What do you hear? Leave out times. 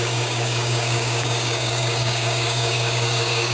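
Lavazza LB 4710 espresso machine running its pump and dispensing water through a group head on a test run after a full service.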